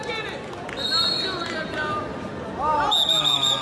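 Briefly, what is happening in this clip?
Spectators and coaches shouting over a wrestling bout.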